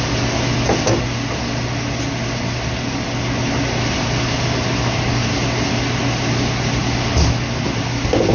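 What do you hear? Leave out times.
Knife slicing through a cooked pork loin on a cutting board.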